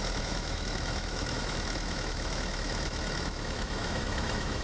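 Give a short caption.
Mercedes-Benz OM651 2.1-litre four-cylinder twin-turbo diesel running at low revs, heard from a microphone inside the engine bay: steady diesel clatter with faint whines layered over it.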